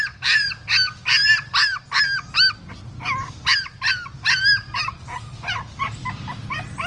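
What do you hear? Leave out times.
Newborn puppies whining and squealing in rapid, high-pitched cries.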